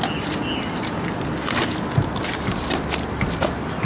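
Scattered scuffs and short knocks of a child climbing down out of a tree onto grass, over a steady outdoor background hiss.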